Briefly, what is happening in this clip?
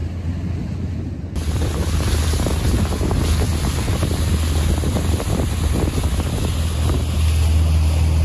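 Motorboat engine running steadily at speed, with heavy wind buffeting the microphone and water rushing past the hull.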